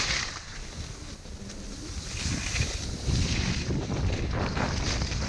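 Wind rumbling on an action camera's microphone while skiing fast, with the hiss and scrape of skis carving through snow swelling on each turn, several times.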